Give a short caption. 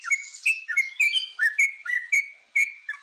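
Yellow-vented bulbul singing a fast, unbroken run of short chirping notes.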